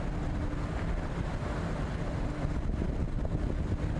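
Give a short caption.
Steady traffic noise from a busy freeway, with a faint steady hum that drops in and out.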